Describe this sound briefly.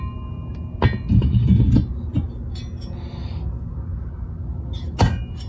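Scattered metallic clinks and taps as the cylinder head of a Yamaha DT175 two-stroke engine is settled down over the cylinder studs.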